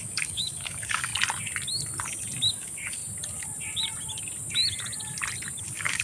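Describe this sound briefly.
Lesser whistling duck ducklings peeping: short, high chirps repeated irregularly, some in quick runs, with faint clicks and rustles.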